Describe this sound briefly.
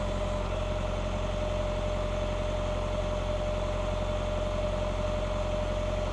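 Massey Ferguson MF50E backhoe's Perkins diesel engine running steadily.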